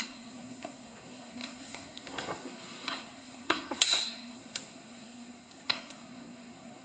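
A rotating flip waffle maker being closed on the batter and turned over: scattered plastic-and-metal clicks and knocks, with a louder clank about three and a half seconds in. A steady low hum runs beneath.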